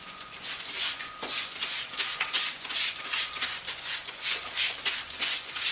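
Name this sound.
spray bottle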